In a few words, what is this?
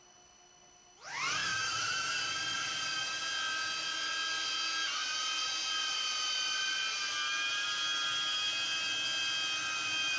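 drone propellers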